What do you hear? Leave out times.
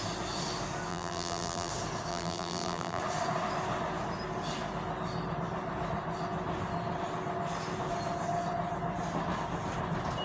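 Tyne and Wear Metro electric train running along the line, heard from inside the car: a steady rumble of wheels on rail.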